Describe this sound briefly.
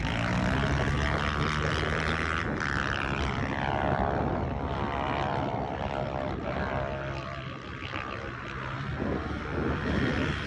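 Quad ATV engines running and revving under load as they climb a sand dune, the engine pitch rising and falling several times.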